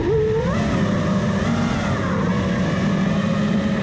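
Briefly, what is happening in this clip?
FPV quadcopter's motors and propellers whining.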